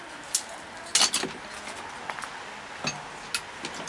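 Several sharp clinks and knocks of hard objects being handled, with a quick cluster of them a little over a second in and a few more near the end, over steady background noise.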